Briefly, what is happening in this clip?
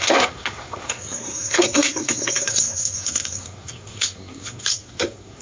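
Fish being cleaned by hand and with a knife over a metal basin: scattered clicks and knocks of the blade and fish against the basin.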